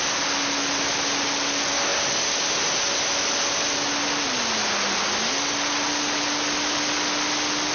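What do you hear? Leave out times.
In-flight sound aboard a Parkzone P-51, an electric radio-control foam warbird: the motor and propeller hum at one steady pitch that dips and comes back several times as the throttle is eased and reopened, under a loud rushing hiss of wind over the onboard microphone.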